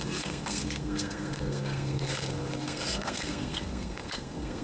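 Pokémon trading cards being flipped through by hand: a run of short card-stock slides and light clicks, over a low steady hum.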